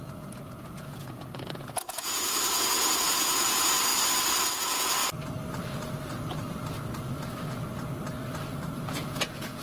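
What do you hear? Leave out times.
Vertical milling machine running with a single-point fly cutter taking a light scratch pass on a gear blank for single-point gear cutting. Three louder spells of high-pitched cutting noise.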